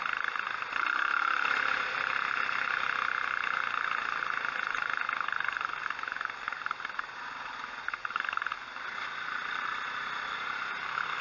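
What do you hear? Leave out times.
Motorcycle riding, heard from the rider's helmet.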